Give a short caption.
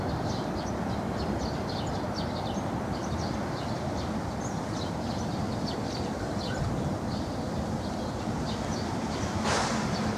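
Outdoor ambience: many small birds chirping over a steady low background rumble.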